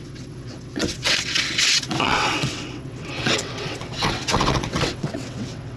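A seawater strainer lid being twisted loose by hand against heavy resistance: breathy grunts of effort with scrapes and knocks from the housing, loudest about one to two seconds in.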